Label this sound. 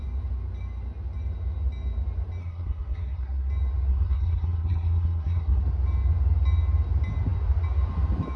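train horn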